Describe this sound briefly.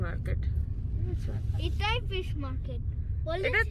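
Steady low rumble of a moving car heard from inside the cabin: road and engine noise while driving.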